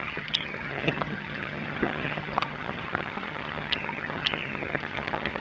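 Steady rain falling on a lake surface, with many sharp drop ticks close by. A baitcasting reel is cranked to bring in a lure.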